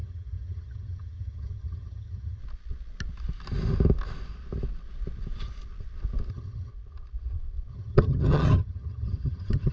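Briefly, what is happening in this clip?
Wind buffeting the camera microphone: a low, steady rumble under a hiss. Several short knocks and scrapes break through it.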